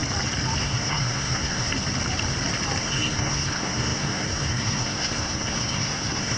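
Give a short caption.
Steady morning nature ambience: an even, unbroken high-pitched drone over a wash of noise like flowing water, with a few faint bird chirps.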